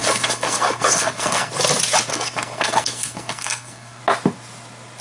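Paper raffle slips rustling and crinkling as they are shaken and stirred inside a cloth baseball cap, dying down after a few seconds, followed by two sharp clicks near the end.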